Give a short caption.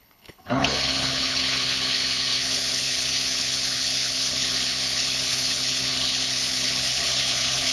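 Plasma cutter cutting into the inside edge of a lawnmower pulley.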